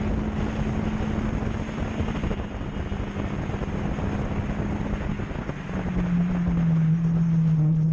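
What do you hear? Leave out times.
Sports motorcycle engine at speed, heard onboard over heavy wind noise on the microphone.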